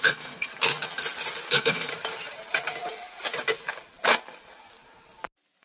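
Metal wire-mesh skimmer clinking and scraping against an aluminium kadai while fried somas are scooped out of hot oil, over a light hiss of frying oil. The sound cuts off suddenly near the end.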